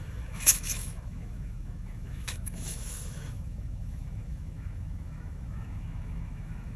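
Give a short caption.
Trading cards being slid one behind another in the hand.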